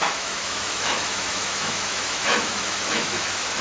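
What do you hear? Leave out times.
Scattered metal-on-metal clanks and knocks, about six, from an engine slung on a shop engine hoist being worked down into a car frame.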